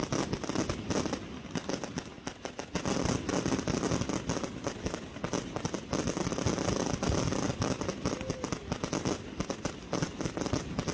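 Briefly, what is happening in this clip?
Fireworks going off.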